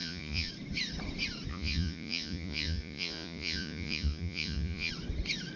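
Spinning fishing reel squeaking with each turn of the handle as line is wound in, about two short squeaks a second, each falling in pitch. The reel has become noisy, which the angler puts down to long, constant use.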